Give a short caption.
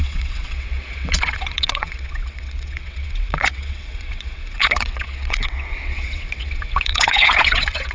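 Shallow surf lapping and sloshing around a camera at the waterline, with a steady low water rumble.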